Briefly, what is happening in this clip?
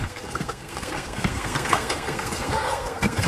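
Corrugated sheet-metal roofing and wooden boards clattering and scraping as they are shoved down a steep bank onto a debris pile.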